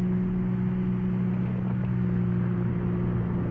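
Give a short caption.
Yamaha WaveRunner VX Deluxe personal watercraft engine running hard at speed, over the rush of water spray. The engine note holds steady but steps down and back up a few times as the throttle changes.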